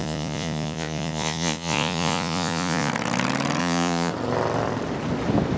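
Harley-Davidson V-twin cruiser motorcycle pulling away and accelerating down the road. Its engine pitch climbs steadily, breaks at a gear change a little past four seconds in, then climbs again.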